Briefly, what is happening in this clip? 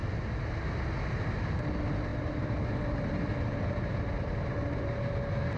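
Steady wind rush over a helmet-mounted microphone with a Suzuki sport bike's engine running at an even highway cruise underneath.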